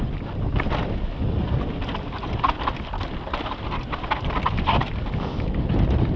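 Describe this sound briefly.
Wind buffeting the camera microphone over the rumble of mountain-bike tyres on a dry dirt singletrack descent.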